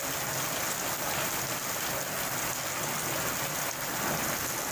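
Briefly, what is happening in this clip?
Steady rain falling on a wet paved street, an even hiss of drops throughout.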